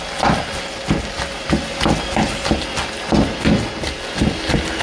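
A spatula knocking against a metal frying pan as boiled yuca is mashed, in short uneven strokes about three a second.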